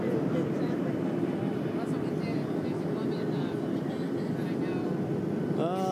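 Steady cabin noise of a Boeing 737 airliner in flight, its engines and the rushing airflow heard from a window seat over the wing.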